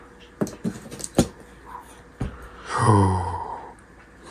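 A few light taps and knocks from a knife and hands handling a cardboard shipping box, then a short wordless hum or sigh from a man with a falling pitch about three seconds in.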